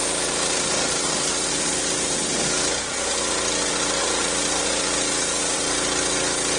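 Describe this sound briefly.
Pressure washer running steadily.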